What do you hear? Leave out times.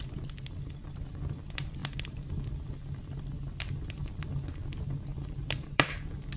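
Campfire crackling: a steady low rumble of burning wood with many small crackles throughout, and three louder pops spread through it.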